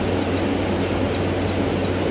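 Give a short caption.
Young Black Marans chicks peeping.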